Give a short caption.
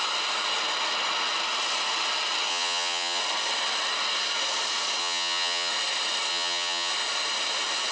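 Handheld gas-canister torch burning with a steady hiss, its flame playing into a ceramic crucible to melt silver.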